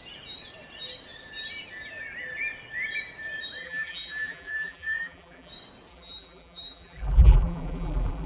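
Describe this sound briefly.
Wild birds singing in a forest.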